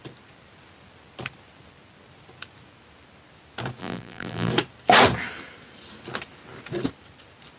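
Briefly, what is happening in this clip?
Screwdriver turning screws into the plastic stock of a Caliburn dart blaster.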